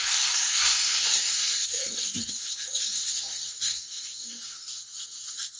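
Dosa sizzling on a hot iron tawa just after being flipped. The hiss is strongest at first and fades off gradually, with a few faint knocks.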